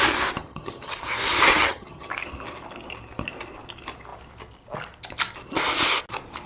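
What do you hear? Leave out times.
Close-miked eating of spicy cold noodles and kimchi: steady wet chewing and crunching, with many small clicks and crackles.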